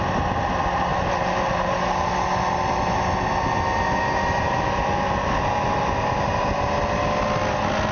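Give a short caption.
Kawasaki Zephyr's air-cooled inline-four engine running under way. The engine note rises and falls as the bike rides through bends.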